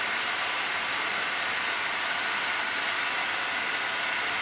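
Electric heat gun running steadily, its fan blowing hot air in an even rushing noise.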